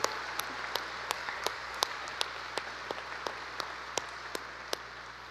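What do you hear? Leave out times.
A large audience applauding.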